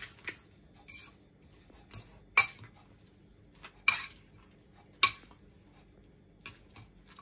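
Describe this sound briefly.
Metal fork stirring instant noodles, raw egg and chopped vegetables in a bowl, clinking and scraping against the bowl in irregular strokes, a few of them sharper and louder.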